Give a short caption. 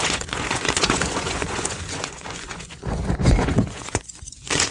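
Reformed gym chalk crushed and squeezed in bare hands: chunks crunching and crackling as they grind into powder, in runs broken by a few brief pauses.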